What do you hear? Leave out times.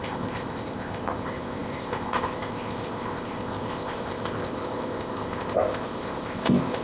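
Chopped onions sizzling in hot oil in a pot while being stirred with a wooden spatula.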